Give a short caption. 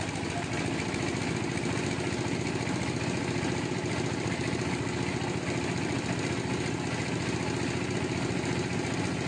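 Large band sawmill running, a loud, steady machine drone that holds unchanged throughout.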